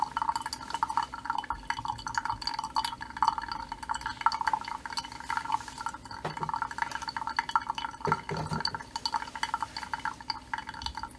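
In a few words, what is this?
water pouring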